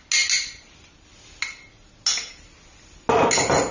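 Metal spoon and glass bowls clinking as icing sugar is knocked out of a small glass bowl into a glass bowl of sour cream: a few sharp taps, then a louder clatter about three seconds in.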